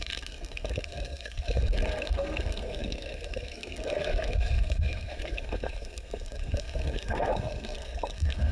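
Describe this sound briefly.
Water sloshing and gurgling, with uneven low rumbling throughout.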